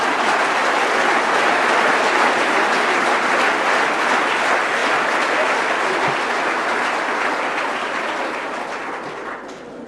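Congregation applauding, the clapping holding steady and then dying away over the last two seconds.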